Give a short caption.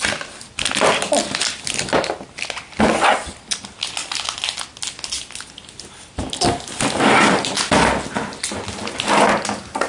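A candy wrapper being crinkled and torn open by hand, in irregular crackles with a few louder bursts, as a child unwraps a sweet.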